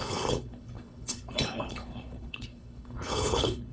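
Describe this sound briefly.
Metal spoon clinking and scraping in a glass bowl of pork sinigang broth.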